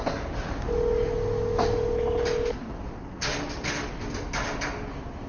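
Telephone ringback tone: one steady ring tone lasting about two seconds, starting about half a second in, the signal that the line is ringing at the other end with no answer yet. Short clicks and knocks come through around it, the sharpest a little past halfway.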